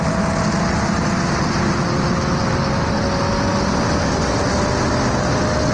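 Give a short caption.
Race car engine running hard at sustained high revs under heavy wind and road noise. Its note climbs slowly over long stretches.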